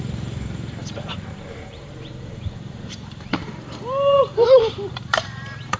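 Stunt scooter's 120 mm hollow-core wheels rolling on a concrete skatepark bowl, a steady rumble that fades as the rider moves away. A few short rising-and-falling cries come about four to five seconds in, followed by a single sharp clack.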